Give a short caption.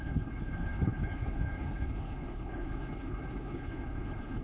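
Union Pacific GE AC4400CW diesel-electric locomotives of a coal train approaching, a steady low rumble.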